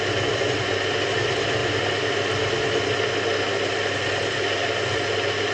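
Mini milling machine running steadily, with a 7/32-inch end mill plunge-cutting a recess in a cast iron cylinder: an even, unchanging hum.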